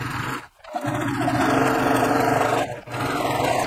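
Electric sewing machine stitching, its motor and needle running steadily, stopping briefly about a second in and again about three seconds in.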